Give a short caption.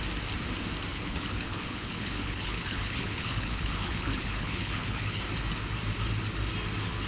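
Heavy rain falling steadily, a continuous hiss of rain on roofs and pavement, with a steady low rumble underneath.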